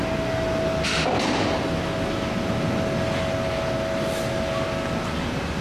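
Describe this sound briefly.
Workshop background.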